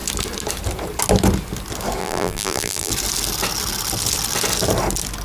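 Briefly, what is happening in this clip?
A few sharp, scattered clicks and taps of a let-down tool and a small pick working on a brass clock movement's mainspring arbor and click.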